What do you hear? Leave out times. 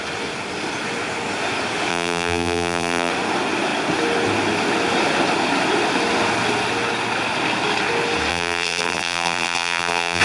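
Honda Ridgeline TrailSport pickup driving through muddy puddles, its tyres splashing and sloshing water.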